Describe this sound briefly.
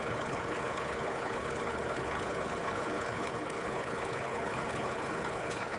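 Milling machine spindle running while an end mill cuts a groove into a round metal part: a steady hum under a rough cutting noise.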